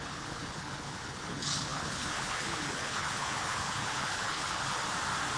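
Water jetting from the spray nozzle bar of an automatic carpet-washing machine onto a rug, a steady hiss. A short sharp hiss comes about one and a half seconds in, after which the spray runs a little louder.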